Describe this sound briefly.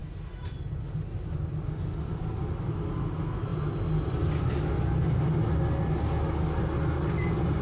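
Mainz GT6M tram pulling away and running, muffled.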